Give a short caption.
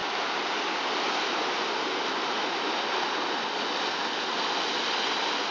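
Rough sea surf breaking and churning around coastal rocks: a steady rush of foaming water with no separate wave crashes standing out.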